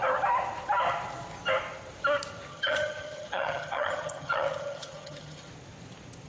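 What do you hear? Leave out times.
Beagles baying on a rabbit's trail.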